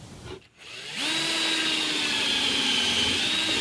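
Power drill boring a hole with a brand-new tapered countersink drill bit in hard white maple. A steady motor whine starts about a second in and stops just after the end.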